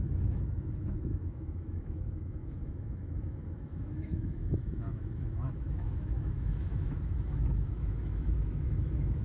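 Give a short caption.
Car driving on a rough, unpaved dirt road, heard from inside the cabin: a steady low rumble of tyres and running gear.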